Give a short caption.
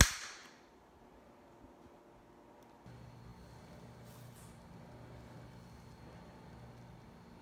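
Scent beads poured into the clear plastic bin of a Dyson upright vacuum.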